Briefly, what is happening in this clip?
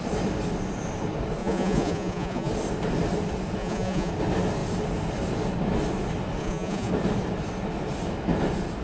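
Interior running noise of a Meitetsu 3700 series electric train at about 65 km/h: a steady rumble of wheels on rail with repeated clicks and knocks from rail joints, and brief high-pitched sounds now and then.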